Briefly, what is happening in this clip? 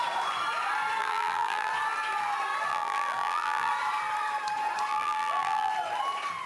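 Audience cheering and screaming in many high-pitched voices, loud and unbroken, cheering for a contestant just named in the results.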